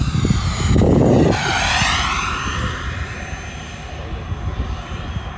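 Model jet's turbine engine passing close by: a loud rush about a second in, then a high whine that falls in pitch as it goes past and fades away.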